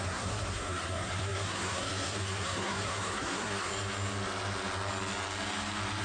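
Steady hum of a JOYANCE multirotor agricultural sprayer drone's electric motors and propellers as it hovers low and comes in to land.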